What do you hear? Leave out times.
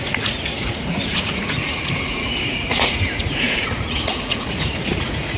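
Forest birds calling: several quick runs of short, high chirps that come and go, over a steady high insect hum. A few faint knocks are also heard.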